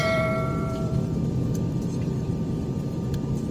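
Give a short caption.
Steady low hum of an Airbus A320 cabin on the ground.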